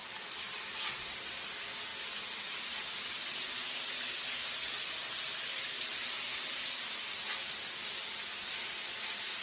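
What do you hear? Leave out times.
Water from a shower running steadily and falling onto a tiled shower wall and floor, a continuous hiss.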